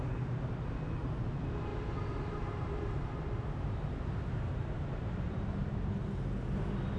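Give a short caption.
City street traffic, mostly motorbikes, heard from a vehicle moving through it: a steady low rumble with engines passing.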